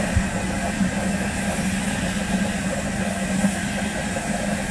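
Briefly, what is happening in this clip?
BR Standard Class 4 2-6-0 steam locomotive standing at a platform, letting off a steady hiss of steam over a constant low hum.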